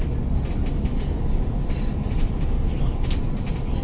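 Steady low rumble of a moving passenger vehicle heard from inside the cabin, with light clicks and rattles now and then.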